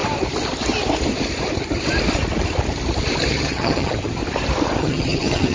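Wind buffeting the microphone as a steady rumbling noise, with small waves lapping at the shore.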